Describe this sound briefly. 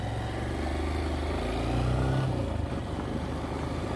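A vehicle engine heard from on board as it pulls away, growing louder and changing pitch as it picks up speed.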